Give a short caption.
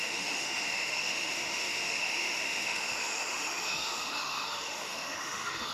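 A train running past on the tracks: a steady rush of wheel and rail noise with high whining tones.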